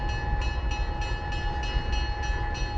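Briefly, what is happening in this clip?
Train running close by: a steady, loud low rumble with several steady high-pitched tones over it and a few sharp clicks.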